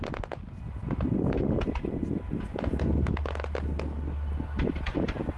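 Fireworks going off: a dense run of sharp cracks and pops from bursting shells, with a heavier boom about a second in.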